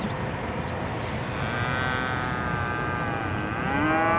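Cattle mooing: a fainter, drawn-out moo in the middle, then a loud moo starting near the end that slides up in pitch as it begins.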